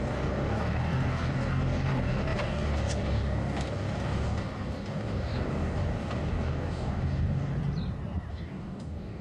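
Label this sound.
van engine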